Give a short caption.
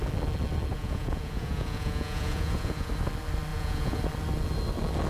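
Small camera drone's motors and propellers whirring steadily in flight, heard from its own onboard camera, with wind rumbling on the microphone.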